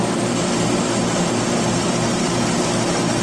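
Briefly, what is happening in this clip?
Band saw and shop dust collector running together in a steady, unbroken drone, the narrow blade cutting a small wooden piece.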